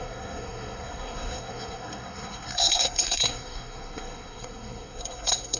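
A bunch of keys jangling and clinking in two short bursts, about two and a half seconds in and again near the end, over a faint steady hum.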